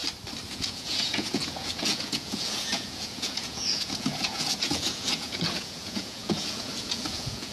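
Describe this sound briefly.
Staffordshire bull terrier's claws and paws on wooden decking as it plays with a rope toy.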